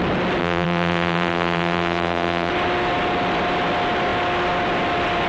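RC model airplane's motor and propeller running steadily at high power with a constant pitch, picked up very loud by a camera mounted on the plane, together with a heavy rush of air.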